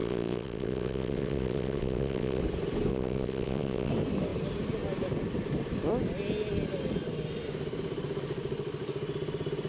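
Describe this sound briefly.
A two-wheeler's engine running steadily while riding through city traffic, with a couple of brief dips in level.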